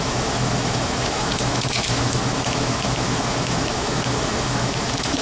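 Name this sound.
keyboard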